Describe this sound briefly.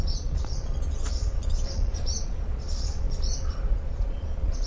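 Barn swallows giving bursts of rapid, high alarm chirps over and over, mobbing a cat resting beneath their nest of chicks.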